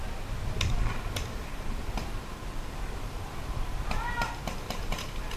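Scattered faint pops and clicks of paintball markers firing across the field, a few single shots spaced irregularly, over a low rumble.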